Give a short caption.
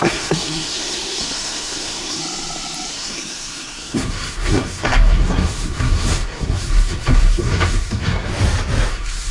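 Vinegar poured from a plastic bottle into a bathtub drain packed with baking soda, with a few clicks and a soft hiss.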